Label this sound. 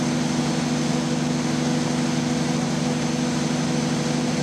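generator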